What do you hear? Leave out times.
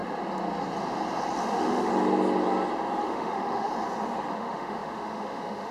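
Steady car and traffic noise while driving slowly in city traffic.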